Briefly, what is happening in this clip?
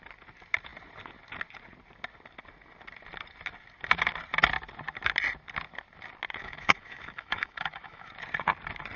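Heard underwater: crabs' shells and legs clicking and scraping on a crab trap's mesh, a dense crackle of small knocks over a low hiss.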